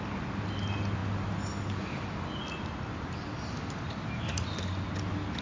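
Two dogs, a Siberian husky–Australian shepherd mix and a Bernese mountain dog, licking and smacking their lips over mashed potatoes: scattered wet clicks, clustered near the middle and toward the end. Underneath runs a steady low hum, with birds chirping.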